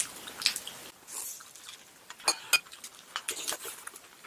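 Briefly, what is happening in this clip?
Eating sounds: metal spoons clinking against ceramic bowls of porridge, sips from the spoon, and biting and chewing into a pan-fried leek pocket, in scattered short clicks and bursts.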